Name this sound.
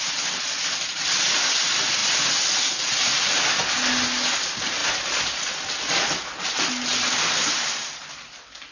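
plastic sheeting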